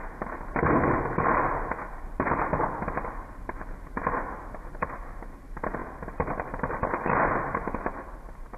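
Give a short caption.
Campfire crackling.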